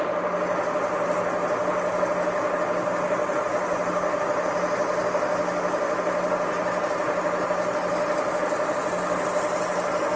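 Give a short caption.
Metal lathe running steadily at 875 rpm, a constant hum with a whine from the drive, while the tool takes an eighth-inch cut off a spinning rubber roller.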